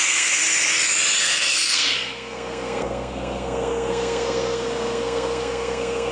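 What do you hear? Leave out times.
Compressed air blasting out of the open end of an old rubber air hose, blowing out moisture.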